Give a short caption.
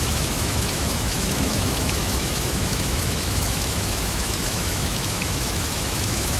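Thunderstorm: steady rain with rolls of thunder.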